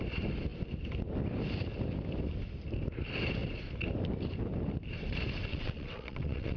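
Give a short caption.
Heavy, low wind noise on a helmet-mounted action camera's microphone while skiing downhill, with skis scraping over the snow now and then in the turns.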